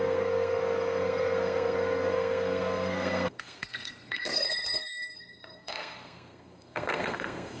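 Carlton radial drill running with a steady hum, cut off abruptly about three seconds in. Then comes metallic clinking and bright ringing strikes as the drill bit is taken out of the spindle, with a quick cluster of sharp clinks near the end.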